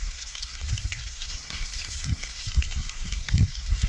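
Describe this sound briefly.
Flour-coated snapper fillet pieces frying in hot oil in a pan: a steady sizzle with dense crackling spatters.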